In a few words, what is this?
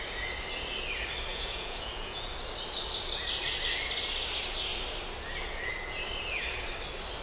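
birds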